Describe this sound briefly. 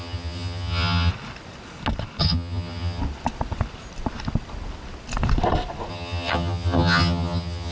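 Handling noises as a freshly caught sea bass is lifted aboard a plastic kayak.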